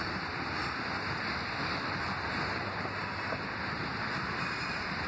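CSX freight train of hopper cars rolling past, a steady, even rushing noise of wheels on rail.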